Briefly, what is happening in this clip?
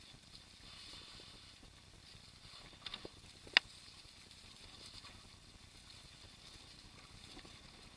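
Mountain bike riding over a dirt forest trail: faint steady rolling noise with a few sharp knocks and rattles as it goes over bumps.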